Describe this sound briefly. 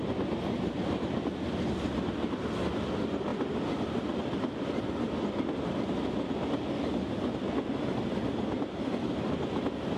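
Loaded crude-oil tank cars of a freight train rolling steadily past, the steel wheels running over the rail joints in a continuous clickety-clack.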